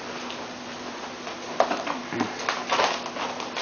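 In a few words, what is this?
cat claws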